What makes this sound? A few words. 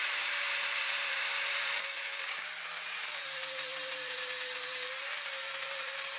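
angle grinder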